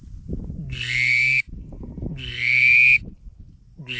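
Cast-resin duck call whistle blown while humming into it, imitating a drake mallard: three short calls, each a steady whistle tone over a low hum.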